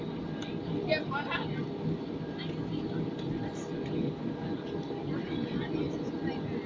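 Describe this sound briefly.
Steady cabin noise of an Airbus A320-family airliner in cruise: a dense, even low rush of engine and airflow. Faint passenger voices come and go over it.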